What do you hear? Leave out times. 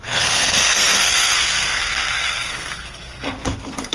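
Reciprocating saw (Sawzall) cutting through metal at a Jeep Cherokee XJ's rear hatch, in two runs.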